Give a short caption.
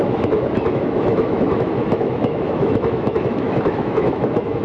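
Passenger coaches of an express train running past at speed: a loud, steady rumble of wheels on rail with clickety-clack over the joints.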